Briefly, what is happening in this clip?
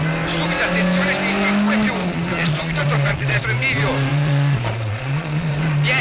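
Rally car's engine heard from inside the cabin under hard driving, the revs climbing and dropping over and over through gear changes.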